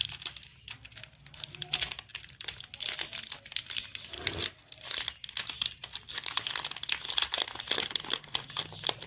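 Foil-lined wrapper of a Cadbury 5 Star 3D chocolate bar crinkling and crackling as it is peeled open by hand, a close, dense run of small crackles and rustles.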